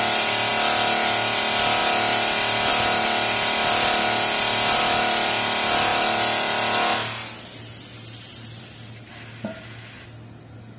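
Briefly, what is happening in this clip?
Emery flap wheel grinding the outer side of a spinning stainless steel pot: a loud steady hiss over a ringing hum of many steady tones.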